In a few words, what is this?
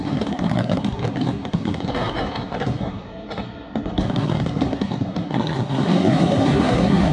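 fireworks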